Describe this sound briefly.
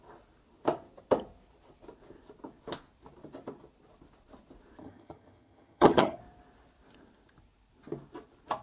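Plastic push-in bumper clips in a wheel arch being worked loose with pliers and a screwdriver: an irregular run of clicks, taps and scrapes of metal tool on plastic.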